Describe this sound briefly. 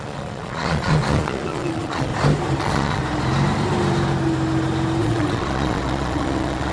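Scania 112H truck's 11-litre six-cylinder diesel engine running as the rig turns and drives past close by.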